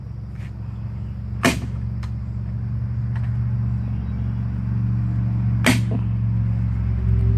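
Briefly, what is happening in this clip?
Sharp clacks of a hand tool fastening wooden lattice skirting: two single clacks.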